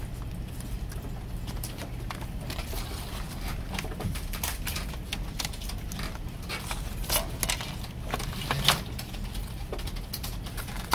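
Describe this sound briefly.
Hands unpacking and opening a CD in a plastic jewel case: crinkling and tearing of the wrapping, with scattered clicks and taps from the plastic case.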